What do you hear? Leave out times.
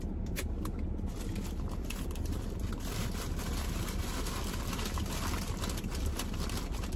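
Close-miked eating of a large sandwich.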